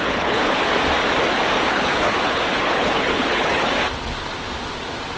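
A swollen river rushing, as a steady hiss of moving water. It drops to a quieter level about four seconds in.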